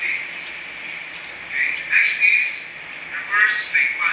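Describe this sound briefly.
Indistinct voices talking on and off, with no words that can be made out.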